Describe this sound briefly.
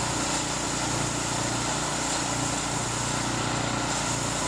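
Small engine of a Takakita SW1100W self-propelled crawler bale wrapper running steadily while it turns a round bale of rice silage and wraps it in stretch film.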